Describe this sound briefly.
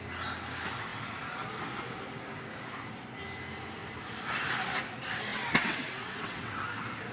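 Electric radio-controlled off-road car running on a dirt track: a high-pitched motor whine that rises and falls as it speeds up and slows, over tyre hiss on the dirt.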